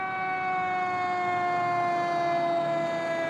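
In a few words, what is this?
siren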